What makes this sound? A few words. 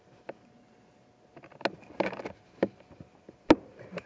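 ratchet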